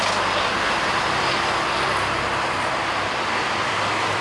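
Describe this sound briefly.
Airbus A380-841's four Rolls-Royce Trent 970 turbofans at takeoff thrust, a steady jet noise as the airliner rolls and lifts off. It grows louder.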